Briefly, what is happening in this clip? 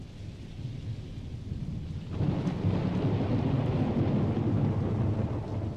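Recorded rain and thunder: a steady hiss of rain swells in.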